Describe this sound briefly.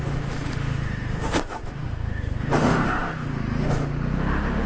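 Motorcycle engine running while being ridden on a dirt track.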